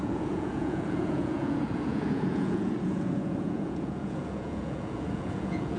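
Regional passenger train rolling slowly along the platform as it pulls into the station, a steady low rumble of wheels and running gear.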